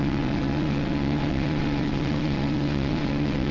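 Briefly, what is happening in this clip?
Speed boat's engine running steadily at speed.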